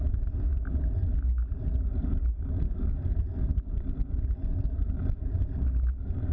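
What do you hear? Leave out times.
Steady low rumble of wind and road noise picked up while riding a cyclocross bike, with many small rattles and ticks from the bike over the road surface.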